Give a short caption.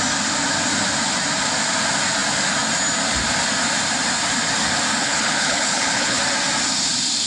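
Eurocopter EC135 air ambulance helicopter running on the ground with its rotor turning: a loud, steady turbine whine over rotor noise.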